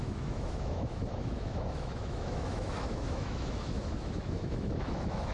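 Wind buffeting the microphone of a GoPro on a skier running fast downhill at about 55 to 66 km/h: a steady, heavy low rumble.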